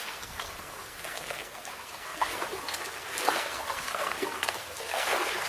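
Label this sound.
sea waves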